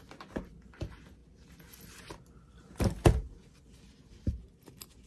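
Handling sounds of a planner and a fabric zipper pouch on a wooden tabletop: a few soft knocks, the loudest pair close together about two and a half seconds in, over light rustling as the pouch is slid off the planner's elastic band.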